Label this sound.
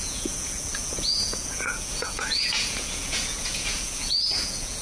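bird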